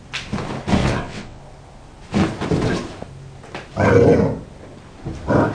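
Rhodesian Ridgeback puppy romping in play, making a run of five short, rough bursts of sound a second or so apart.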